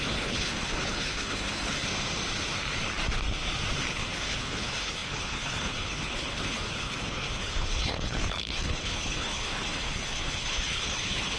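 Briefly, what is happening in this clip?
Rushing spray and bow wave along the hull of a fast-running aluminium passenger boat, with heavy wind noise on the microphone.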